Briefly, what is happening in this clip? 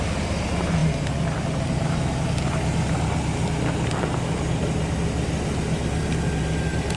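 Full-size pickup truck's engine idling steadily, a constant low hum.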